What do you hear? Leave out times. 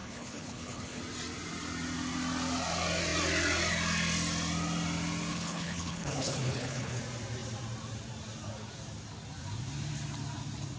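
Motor vehicle engine passing by.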